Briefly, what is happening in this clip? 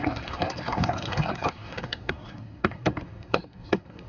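Water poured from a kettle into a vacuum flask, in two spells.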